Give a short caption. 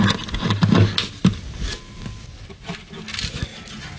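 Handling noise from restringing a 12-string acoustic guitar: scattered light clicks, taps and rustles of fingers and strings on the guitar.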